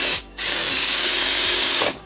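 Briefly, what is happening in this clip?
Cordless drill boring a pilot hole through a golf cart's plastic dash panel. The motor whines in three runs.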